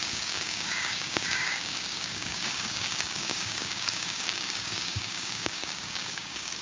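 Raw chicken pieces frying in hot soybean oil with onions and green chillies in a cast-iron karahi: a steady sizzle, with a few clicks of a steel spatula against the pan.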